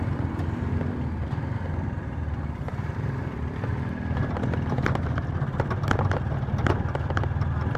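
Engine and road noise of a moving vehicle heard from inside it: a steady low rumble with scattered sharp rattles and clicks, thickest in the middle.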